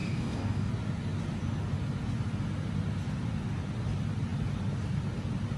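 Steady low rumble of an underground metro platform with its screen doors shut: station machinery and distant train noise in the tunnels. A single short, high chirp sounds about a third of half a second in.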